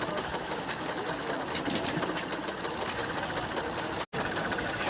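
Small scale-model hit-and-miss engines running, a fast, even mechanical clatter of many quick ticks. The sound cuts out for an instant about four seconds in.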